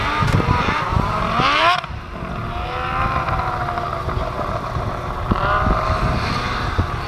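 Snowmobile engine revving up at high speed, its pitch climbing for about two seconds before dropping sharply about two seconds in, then running at a fairly steady high pitch with small rises and falls. A few short knocks sound over the engine.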